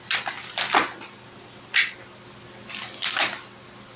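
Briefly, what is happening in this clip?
Pages of a 1948 hardback book being turned and handled by hand.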